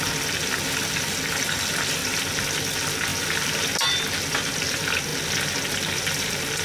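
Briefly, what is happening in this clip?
Cabbage kakiage deep-frying in hot oil: a steady sizzle.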